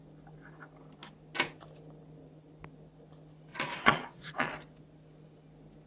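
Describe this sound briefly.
Small steel spoke-diameter gauge and its metal ball chain clinking and jingling on a wooden desk as they are handled.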